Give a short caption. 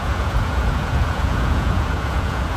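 Steady rain falling in a thunderstorm, with a low rumble underneath that comes and goes.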